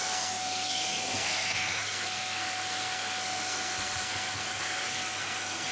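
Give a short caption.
Vacuum cleaner running steadily with a high motor whine.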